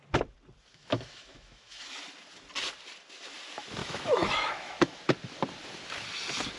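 A car's rear door being opened and a person climbing into the leather back seat: a sharp latch click about half a second in and another knock soon after, then rustling of a padded jacket and several small knocks and creaks as he settles into the seat.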